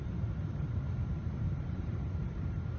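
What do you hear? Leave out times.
Airliner cabin noise heard from a window seat on final approach: a steady low rumble of engines and airflow, with a faint steady high whine over it.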